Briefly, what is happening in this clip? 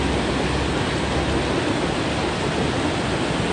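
Heavy rain falling steadily on a flooded street, a dense even hiss.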